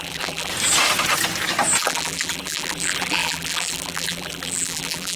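Scattered small clicks and crackles of people eating by hand: chewing, and grilled fish being pulled apart on banana leaves.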